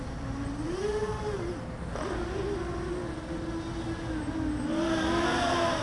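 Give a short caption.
EMAX Nighthawk Pro 280 quadcopter on DAL 6040 props flying, its motors and propellers giving a buzzing whine. The whine keeps rising and falling in pitch with the throttle and grows louder in several swells.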